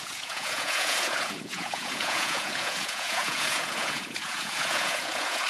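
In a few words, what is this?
water splashing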